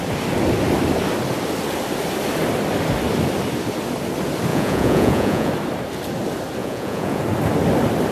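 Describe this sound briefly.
Wind buffeting the microphone over a choppy sea, with waves sloshing and splashing by the boat.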